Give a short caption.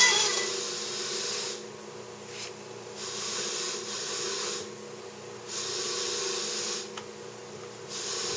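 Handling a wooden frame with a sliding wooden tray on aluminium rails.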